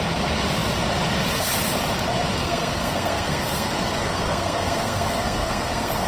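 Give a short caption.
SBB passenger train running away into a tunnel.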